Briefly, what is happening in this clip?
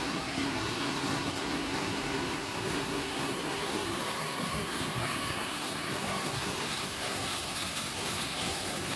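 A tractor engine running steadily under load, with an Edenhall 753 three-row trailed sugar beet harvester working behind it as it lifts beet.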